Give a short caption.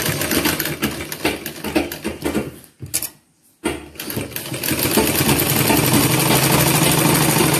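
Sewing machine stitching a seam in two runs.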